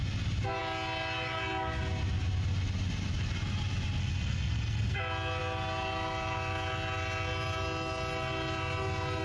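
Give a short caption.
Diesel locomotive's multi-chime air horn sounding a long blast, a short blast and another long blast over the steady rumble of the passing train.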